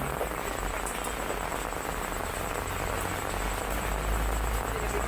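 Steady hiss of heavy rain and running water, with a low rumble underneath.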